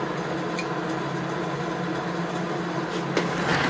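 Steady low background hum, with a few faint clicks near the end as a steel connecting rod and its bearing cap are handled.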